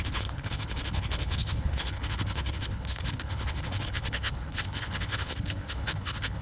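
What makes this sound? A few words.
scraping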